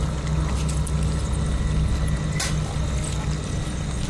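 Chicken-and-onion masala cooking in a clay kadhai over a wood fire: a steady sizzle, with one sharp click about two and a half seconds in as the steel spatula knocks against the pot.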